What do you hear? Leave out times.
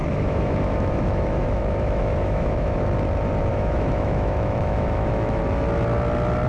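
Ducati Multistrada V4 Pikes Peak's V4 engine running at a relaxed road pace, its pitch sinking and rising slowly with the throttle, over heavy wind rush on the microphone.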